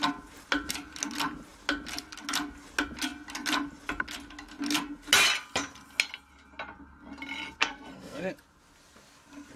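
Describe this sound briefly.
Hydraulic shop press forcing a worn rubber bushing out of a Honda Civic rear lower control arm: a rapid run of metallic clicks and clinks over a steady hum.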